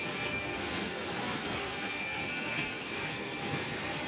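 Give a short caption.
A four-head automatic hinge boring machine running, its drill motors spinning and the bits boring hinge-cup holes into a plywood panel: a dense, steady mechanical noise.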